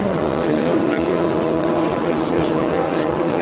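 A car engine running steadily at an even pitch, with people talking faintly in the background.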